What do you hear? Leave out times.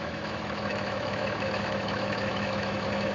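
Diesel truck engine idling steadily.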